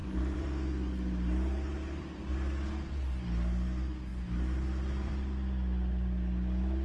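Four-wheel-drive engine revving under load in surges, dipping and rising three times, then held at steady high revs from about four and a half seconds in, as a bogged Mitsubishi Triton is pulled out of deep mud on a recovery strap.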